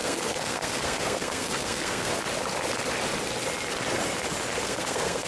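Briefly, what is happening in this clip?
Steady rain pattering, full of small irregular drop ticks, with the rustle of someone walking through wet grass and moss.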